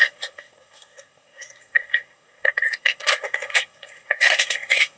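Plastic oscilloscope case parts being handled: scattered light clicks and taps, thicker in the second half as the front frame is worked on.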